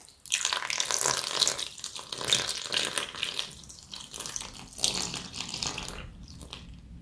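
Whole milk poured in a stream onto flour and sugar in a mixing bowl, splashing and trickling. The pour starts about half a second in and turns to a quieter, lower trickle near the end.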